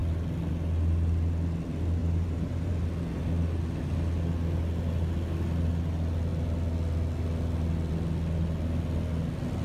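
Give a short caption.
Bellanca Scout tow plane's piston engine and propeller heard from inside the cockpit during takeoff.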